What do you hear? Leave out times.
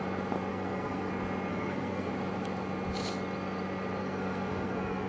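A steady mechanical hum with a constant low tone.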